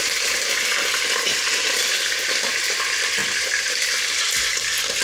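Pieces of goat meat frying in hot vegetable oil in a pot: a steady sizzle with many small crackles and spits.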